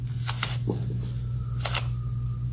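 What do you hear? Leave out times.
Steady low room hum.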